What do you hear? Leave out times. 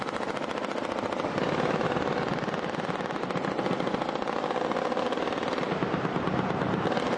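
Sustained rapid automatic gunfire, a dense continuous rattle of shots without a break.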